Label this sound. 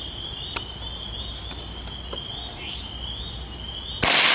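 rifle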